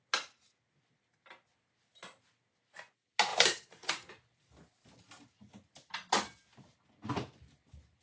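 Kitchen handling noise: a couple of knife strokes through potato on a cutting board, then irregular knocks and clanks of cupboard and kitchenware being handled, with a stainless-steel mixing bowl set down on the stone counter. The loudest clatter comes about three seconds in.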